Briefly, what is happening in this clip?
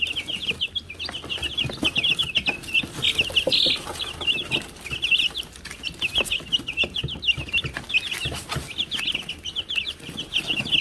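A brood of Wyandotte chicks peeping continuously, many short high chirps overlapping, with light ticks and rustles from the wood-shavings bedding.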